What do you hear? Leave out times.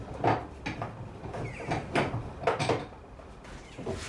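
Knocks and clatter of wooden gunwale strips and clamps being handled on a boat.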